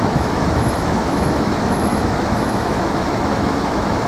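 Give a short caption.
Steady road-traffic noise at a level crossing, with vehicle engines running and a low, steady hum.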